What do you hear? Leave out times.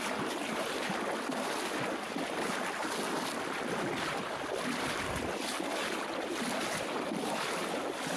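Water sloshing and splashing in uneven surges as a person wades through a fast-flowing flooded river.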